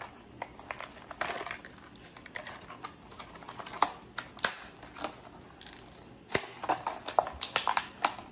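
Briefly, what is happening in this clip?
Hands unpacking the knife's accessories: a black plastic belt clip and other package contents picked up, handled and set down on a cutting mat, making irregular clusters of short clicks, taps and rustles.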